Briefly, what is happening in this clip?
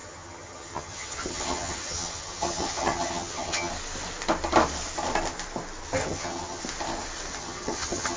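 Chopped onions, ginger and garlic sizzling in oil in a metal pot while a wooden spatula stirs them, scraping and knocking against the pot.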